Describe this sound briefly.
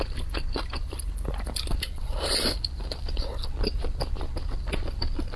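Close-miked ASMR chewing: a dense run of small wet mouth clicks and smacks as food is chewed.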